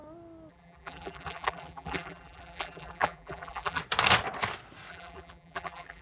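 A short rising-and-falling hum at the start, then about five seconds of rustling and light knocks from things being handled and moved about on a desk, loudest around four seconds in.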